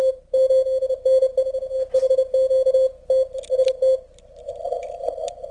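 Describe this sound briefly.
Morse code (CW) on the 40-metre ham band heard from a Kenwood R-1000 shortwave receiver through a Timewave DSP-9+ audio filter set to a 200 Hz passband: band noise squeezed into a narrow hiss.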